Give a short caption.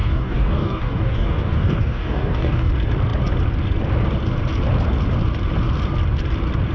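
Steady low rumble of wind buffeting the microphone of a camera riding on a moving bicycle.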